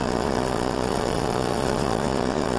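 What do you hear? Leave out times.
Heavy construction machinery engine running steadily, its pitch changing at a couple of points.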